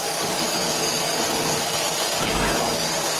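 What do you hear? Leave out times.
Steady whirring hiss of a small FTC competition robot's electric drive motors as it drives across the field.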